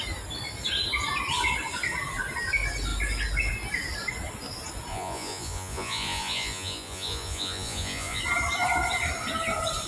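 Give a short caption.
Short, high squeaks and chirps from animals, coming in small clusters throughout.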